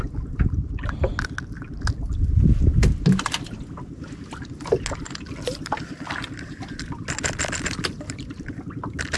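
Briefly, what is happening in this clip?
Small fishing boat afloat: water sloshing against the hull over a steady low hum.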